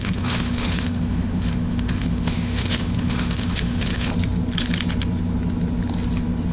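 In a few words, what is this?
plastic bag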